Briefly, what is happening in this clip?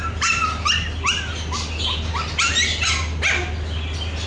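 Toy Pomeranian puppies yapping in short high-pitched barks and yelps.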